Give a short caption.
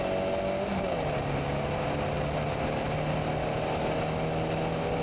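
Onboard sound of a Formula Vee's air-cooled Volkswagen flat-four racing engine under hard use.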